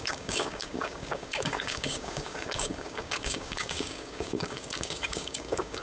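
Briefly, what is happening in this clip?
Close-miked chewing of a mouthful of chicken enchilada with a crunchy topping: many small wet clicks and crunches.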